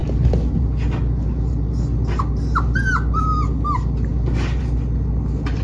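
Four-week-old puppies whimpering in short high whines, one right at the start and a run of about six between one and a half and three and a half seconds in, with a few faint taps between. The whining is a sign of stress at the slippery hardwood floor.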